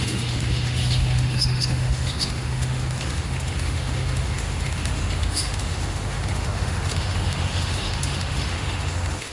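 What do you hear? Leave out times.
Steady rain falling, with scattered sharp drips.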